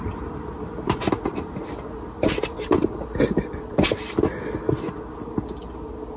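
Objects being handled close to the microphone: about seven or eight sharp clicks and knocks in quick irregular succession through the middle, the loudest about three and a half to four seconds in.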